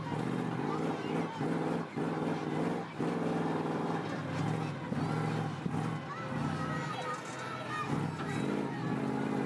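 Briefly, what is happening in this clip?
Monster truck engine heard from inside the cab, revving up and falling back again and again as the truck drives and turns.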